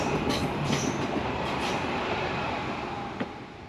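A train passing close by, with faint wheel squeal and rail clicks, loud at first and then fading away over the last second or so.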